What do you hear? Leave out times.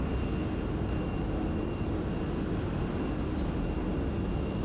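A FedEx McDonnell Douglas MD-11 freighter's jet engines running at taxi power as it rolls slowly along the taxiway: a steady rumble with a thin, constant whine.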